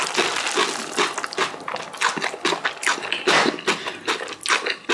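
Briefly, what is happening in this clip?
Close-miked mukbang eating of Chapagetti black bean instant noodles.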